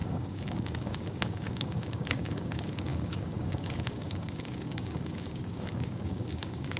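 Wood fire crackling in a fireplace: irregular sharp pops and snaps, several a second, over a low steady rumble of the burning fire.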